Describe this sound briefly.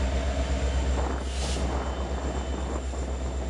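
Union Pacific double-stack container freight train passing close by, its wheels rumbling and clattering over the rails with some squeal.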